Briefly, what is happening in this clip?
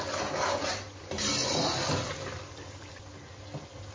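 Metal spoon stirring whole spices into frying tomato masala in a pan.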